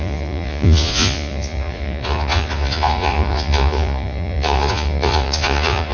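Light clicks and scrapes of a small screwdriver working the wire terminal screws on a plastic solar charge controller, coming in several short clusters.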